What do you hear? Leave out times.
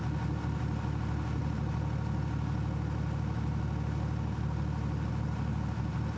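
Towboat's engine running steadily at an even speed under load while towing a sailboat on a line.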